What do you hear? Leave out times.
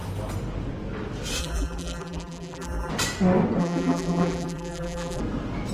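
Busy breakfast-room ambience: a steady low hum under short bursts of dish and cutlery clatter, with indistinct background voices.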